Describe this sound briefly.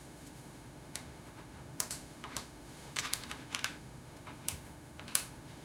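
Small wooden stamp-game tiles clicking and tapping irregularly as they are picked out of a wooden tray and set down on a wooden table, while a hundred is exchanged for ten tens.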